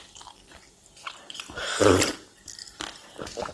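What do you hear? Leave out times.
A person chewing a mouthful of fried rice with crispy fried pork cracklings: a string of small wet crunches and clicks.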